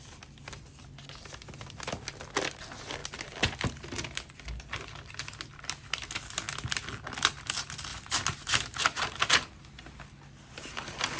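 White paper gift wrapping being unfolded by hand, crinkling and rustling in quick irregular crackles, with a short lull about nine and a half seconds in.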